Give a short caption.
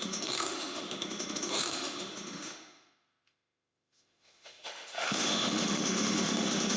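Cheap 50cc two-stroke mini dirt bike engine on its first cold start with the choke on.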